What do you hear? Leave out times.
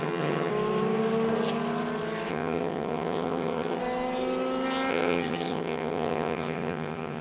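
1960s cigar-shaped formula racing cars at full throttle, engine notes climbing in pitch over and over as they accelerate.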